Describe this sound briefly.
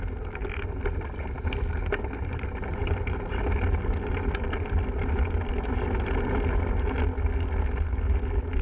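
Steady wind rumble on the microphone while riding a single-speed cyclocross bike.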